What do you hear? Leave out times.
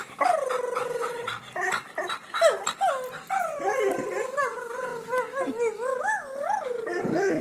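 Dog making a long run of warbling, moaning howls that dip and rise in pitch, the Chewbacca-like noise it is known for.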